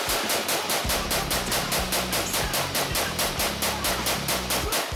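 AR-15 rifle firing a long, fast, evenly paced string of shots, about six a second, stopping near the end.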